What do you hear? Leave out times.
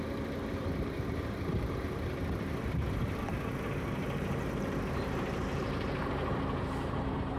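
A DAF XF 460 tractor unit's PACCAR MX-13 diesel engine idling steadily, with a few light knocks over the top.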